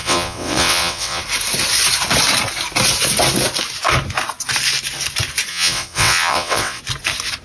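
Loose paper scraps rustling and sliding as hands shuffle them and lay down a sheet, with a sharper paper flap about four seconds in.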